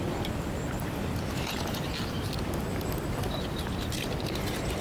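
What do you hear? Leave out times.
A kindling fire of wood shavings and split softwood sticks crackling and snapping as it catches, with sharp irregular pops over a soft steady hiss and a few light knocks of sticks being laid on.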